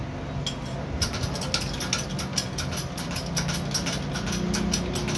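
Hydraulic shop press being worked to press a gear onto a drill spindle, the ram coming down onto the part. From about a second in there is fast, even clicking, about six a second, over a low hum.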